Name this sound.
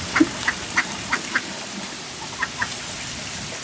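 duck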